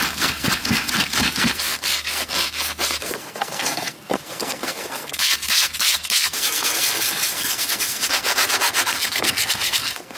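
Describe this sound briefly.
Car interior being scrubbed by hand.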